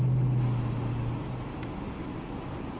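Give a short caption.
Car engine and exhaust droning steadily while driving, heard from inside the cabin over tyre and wind noise.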